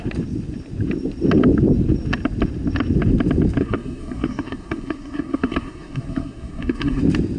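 Mountain bike rolling fast over cobblestones: the tyres rumble on the stones, and the bike gives an irregular clatter of sharp knocks and rattles, loudest about one and a half seconds in.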